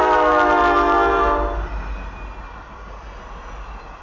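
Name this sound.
train horn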